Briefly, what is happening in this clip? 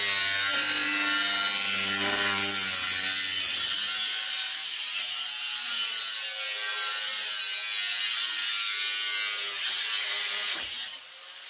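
Handheld power tool cutting the faceplate stock, its motor pitch wavering as the load changes.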